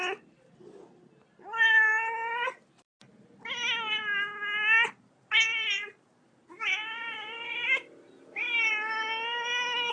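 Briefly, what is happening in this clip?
A cat meowing over and over.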